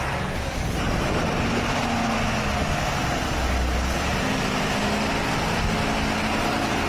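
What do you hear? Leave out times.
Cargo truck loaded with cement bags driving, its diesel engine running with a steady drone.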